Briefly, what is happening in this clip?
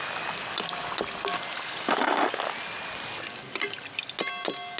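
Fish fingers deep-frying in hot oil in a metal wok, a steady sizzle with scattered clicks from a metal slotted spoon working in the pan.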